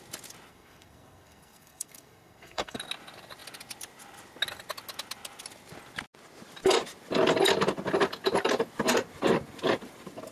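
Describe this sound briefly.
Irregular metallic clinks and clanks of steel hand tools and black iron pipe fittings being handled, and a pipe wrench gripping and turning a threaded iron pipe clamped in a bench vise. A short scraping rattle comes a little past the four-fifths mark.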